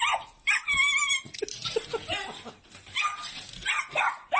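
Puppy yipping and whining: many short, high-pitched calls one after another.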